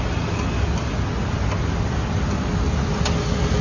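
Steady low rumble of road traffic, with a few faint clicks.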